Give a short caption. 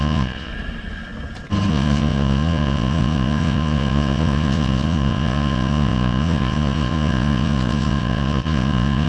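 Wood lathe's electric motor running at a steady hum as the mounted spindle turns.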